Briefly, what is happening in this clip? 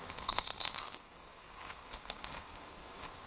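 A person biting into a crisp potato chip and chewing it.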